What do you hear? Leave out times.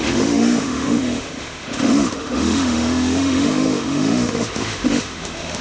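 Yamaha YZ250X two-stroke single-cylinder dirt bike engine lugging at low revs under load, with repeated short throttle blips that rise and fall in pitch.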